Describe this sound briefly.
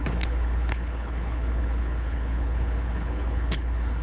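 A steady low hum, with scattered small clicks and cracks of raw freshwater crab shells being pulled apart by hand and a utensil tapping a plate.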